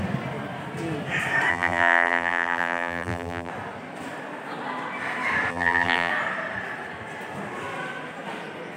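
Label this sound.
rooster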